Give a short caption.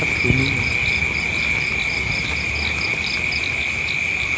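Night insects, crickets, calling steadily.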